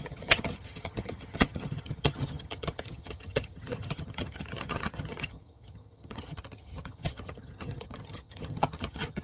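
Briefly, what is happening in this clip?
Plastic pry tool working along a 2019 Volkswagen Jetta's plastic dashboard trim panel, a string of sharp clicks and short scrapes as the stubborn trim clips are forced.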